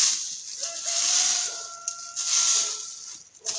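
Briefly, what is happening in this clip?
Rake scraping and rustling through a deep layer of dry fallen leaves in repeated strokes.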